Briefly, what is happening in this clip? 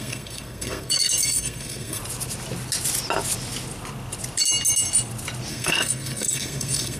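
Old steel anti-rattle clips being pried off a brake caliper bracket with a pick.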